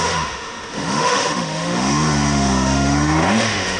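Dirt bike engine revving up and down under load on a steep rock climb, the pitch rising and falling several times with a brief drop about half a second in.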